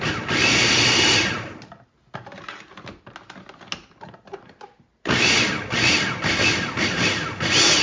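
Electric food processor running in two bursts of a few seconds each, its blade mincing onion finely, with a pause of light clicks between the bursts.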